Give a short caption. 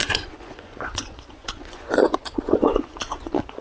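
Close-miked eating by hand of rice and fish masala: irregular wet chewing, lip smacks and crunchy bites, with a few louder bites spread through.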